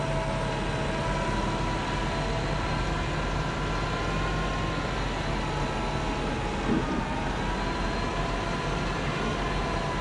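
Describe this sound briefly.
Fendt tractor's diesel engine running under load while pulling a Strautmann loader wagon over the grass silage clamp. The pitch rises and falls slowly as the engine speed changes.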